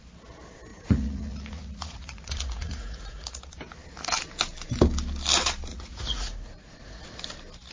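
Plastic wrapper of a 2021 Topps Series 1 baseball card pack crinkling and tearing as it is handled and opened, with the loudest crackling between about four and six seconds in. Two thumps, about a second in and about five seconds in.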